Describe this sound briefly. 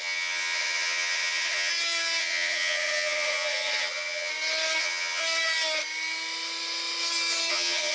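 Bosch oscillating multi-tool running, its plunge blade cutting a hole in a timber dashboard.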